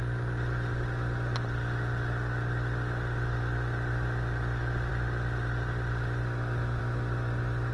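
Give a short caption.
Outboard motor running at a steady speed, pushing an inflatable boat upriver.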